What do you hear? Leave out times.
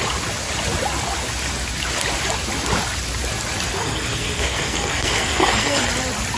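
Small waves on a loch lapping softly against shore rocks, with a handful of sharp single pops from a small wood campfire.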